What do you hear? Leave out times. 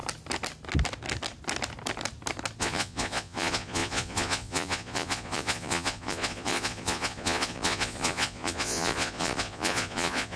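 Lamb skewers sizzling over hot charcoal: dense, irregular crackling and popping.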